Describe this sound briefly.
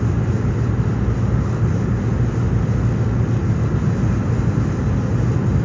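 Steady low drone of a cargo ship's engine and machinery, with an even hiss over it.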